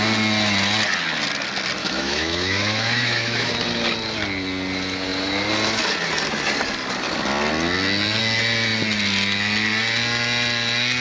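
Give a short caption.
Gilera Typhoon 50 scooter's two-stroke 50 cc engine running hard under load on snow.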